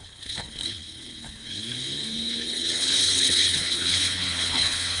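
Side-by-side UTV engine revving up about two seconds in, its pitch climbing and then holding steady as it runs on, with a hiss over it; a few knocks come in the first second and a half.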